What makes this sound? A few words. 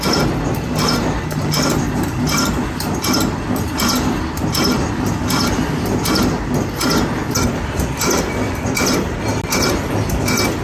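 machinery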